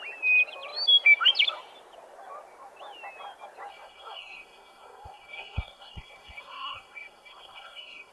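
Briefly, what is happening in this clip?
Opening of a vocal beatbox track: bird-like chirps and whistles over a soft hazy background.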